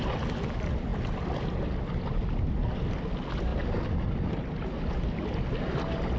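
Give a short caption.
Wind on the microphone and water lapping at a rocky shoreline, a steady rushing noise with a few faint ticks.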